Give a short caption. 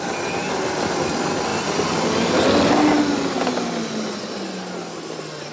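Small toy-car motor whirring, its pitch falling steadily as it runs down.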